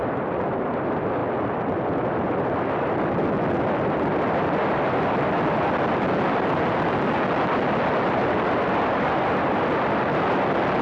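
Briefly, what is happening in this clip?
Race car at speed on track: a dense, steady rush of engine, wind and road noise.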